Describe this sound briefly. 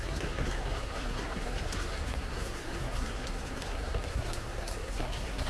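Steady rain falling, with many individual drops ticking close by over a low rumble.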